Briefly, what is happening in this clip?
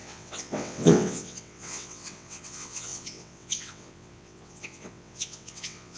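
People chewing crunchy Doritos tortilla chips close to the microphone: a string of small crunches.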